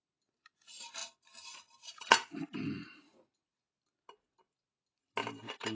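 Sheet-metal case and front panel of an old Unitra Zatra power supply clattering and clinking as they are handled and pulled apart. There is one sharp metallic knock about two seconds in, the loudest sound. After a short pause with a couple of faint ticks, more rattling comes near the end.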